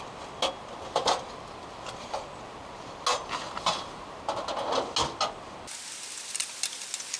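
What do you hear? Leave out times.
Thin stainless-steel panels of a folding camp wood stove clinking and clacking as it is unfolded, stood on its legs and its parts fitted together: irregular sharp metal clicks and knocks.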